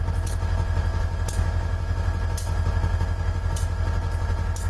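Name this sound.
diesel locomotive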